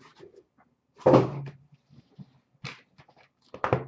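Cardboard boxes of trading cards being handled: a dull knock with a short scrape about a second in, then a lighter knock and a few small clicks near the end.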